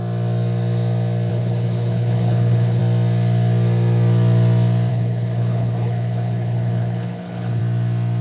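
Electric cotton candy machine running: a steady low hum from the motor spinning the sugar head, with one short dip a little over seven seconds in.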